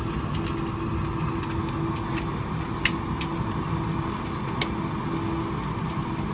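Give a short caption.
Airliner cabin noise while taxiing after landing: a steady low rumble with a constant hum, and scattered light clicks and creaks from the cabin.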